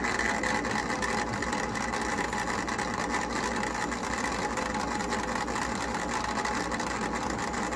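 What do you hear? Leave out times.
Old Ram bench grinder starting up and running, a loud steady whine of several pitches, a noise it has made for about 20 years, as a steel rivet on a chainsaw chain link is ground off against the wheel.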